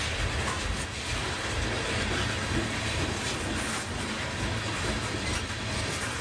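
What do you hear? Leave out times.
Freight train tank cars rolling past steadily, their steel wheels rumbling and clacking on the rails.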